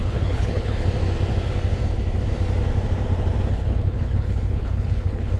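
ATV engine idling with a steady low rumble.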